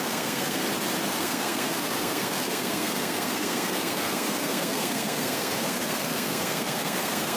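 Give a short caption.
Steady rush of a waterfall, water cascading over rocks.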